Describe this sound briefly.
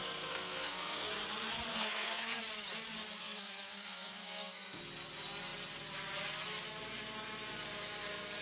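DJI F550 hexacopter's six brushless motors and propellers buzzing as it lifts off and hovers. Their pitch wavers constantly as the motors adjust, under a steady high whine.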